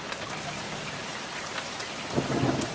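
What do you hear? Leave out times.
Thunderstorm: a steady hiss of rain with rolling thunder in the background.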